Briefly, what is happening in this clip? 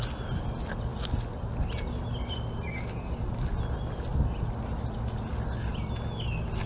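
Small songbirds chirping in short, quick notes over a steady low rumble of background noise.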